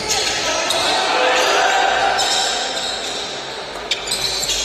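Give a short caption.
Basketball dribbled and bouncing on a hardwood court, echoing in a gym hall, with players' voices calling out throughout.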